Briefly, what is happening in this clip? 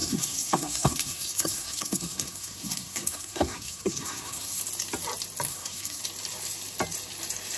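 Tortang okra, okra pieces coated in beaten egg, frying in hot oil in a pan with a steady sizzle. Frequent irregular knocks and scrapes of a utensil against the pan run through it, thinning out in the last part.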